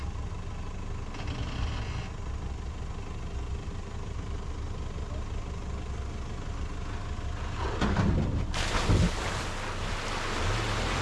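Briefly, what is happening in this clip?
Mitsubishi Challenger 4WD engine running low and steady as the vehicle crawls down a steep sandy drop.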